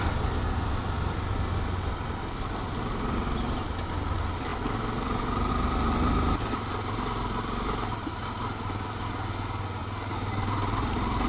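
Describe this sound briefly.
Motorcycle running while riding over a rough dirt and gravel road, with a steady heavy low rumble.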